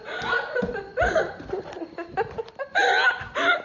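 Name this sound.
girl's voice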